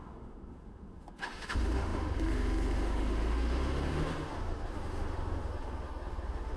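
Motorcycle engine starting after refuelling: a click about one and a half seconds in, then the engine catches. Its pitch wavers for a couple of seconds before it settles into running steadily.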